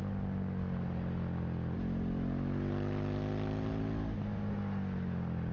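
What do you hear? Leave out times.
Motorcycle engine under way, its pitch rising and falling repeatedly as the bike accelerates, shifts and backs off.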